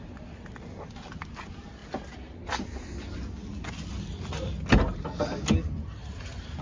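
Handling noise with a few sharp knocks, scattered through, as a car seat is moved and fitted into the car's interior, over a low steady hum.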